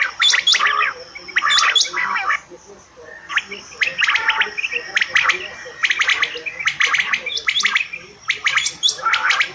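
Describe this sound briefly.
Common quail (batair) calling over and over, quick clusters of short sharp notes following one another with brief pauses, over a thin steady high tone.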